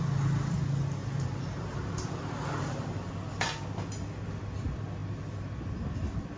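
Low, steady hum of a road vehicle's engine running close by, dropping away near the end. About halfway through comes a single sharp clink of tableware.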